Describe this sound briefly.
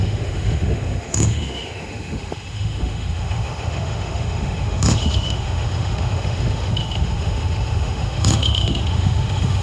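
Diesel engine of a small decorated flatbed truck running at low speed as it rolls slowly past.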